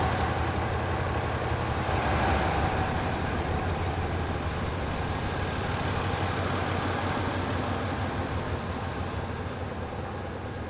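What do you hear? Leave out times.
Diesel engine of a General Electric GEK-class diesel-electric locomotive idling steadily.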